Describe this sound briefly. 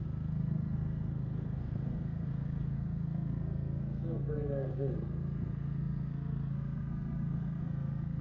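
2007 Kymco 250cc scooter's single-cylinder four-stroke engine running steadily while riding at low speed.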